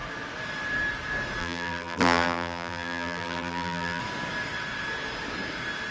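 Heavy-duty tow truck running steadily with a constant high whine. About two seconds in comes one short, sharp burst of hiss that fades within half a second.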